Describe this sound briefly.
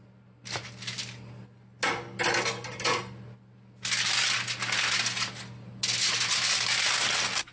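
Aluminum foil being crinkled and folded around a roast. A few sharp clicks and rattles come first.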